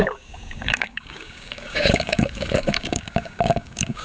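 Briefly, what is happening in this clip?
Muffled underwater sloshing and bubbling around an upturned kayak, heard through a submerged action camera.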